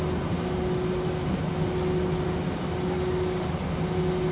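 Steady cabin drone inside an Airbus A321 taxiing on idle thrust: jet engine and air-conditioning noise with a constant low hum and a steady mid-pitched tone.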